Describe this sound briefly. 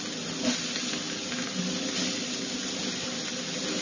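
Prawns sizzling as they fry in hot oil in a stainless steel frying pan.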